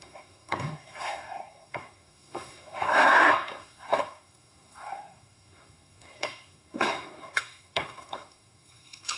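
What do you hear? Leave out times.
Metal ladle stirring thick batter in a plastic basin, with irregular clicks and knocks against the bowl as the batter is poured in and sliced bananas are added.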